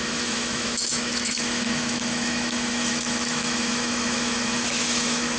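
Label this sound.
cat collar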